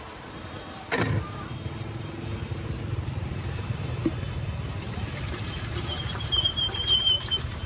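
A motor vehicle engine running close by, a steady low rumble. A sharp knock about a second in is followed by the rumble getting louder.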